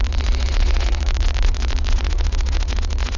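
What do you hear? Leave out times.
Steady electrical hum and hiss from the recording chain, with a dense fine crackle like static; no speech.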